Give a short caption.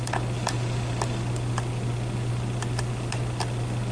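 Small, irregular metallic clicks and ticks of a hook pick and tension wrench working the pins of a Medeco Biaxial lock cylinder, with a steady low hum underneath.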